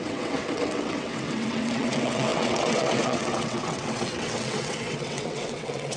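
N gauge model locomotive running along the track: its small electric motor hums steadily over the rumble of its wheels on the rails. The sound swells as it passes closest about three seconds in, then fades, with a few light clicks near the end.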